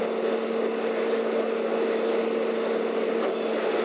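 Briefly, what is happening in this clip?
Leach 2R-II rear-loading garbage truck running at a standstill with its hydraulics engaged: a steady hum that holds one pitch, with scattered knocks and clatter of debris and a steel container at the hopper.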